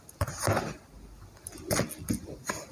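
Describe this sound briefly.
Tarot cards being laid down one after another on a cloth-covered table: a scattered series of soft taps and brief card slides.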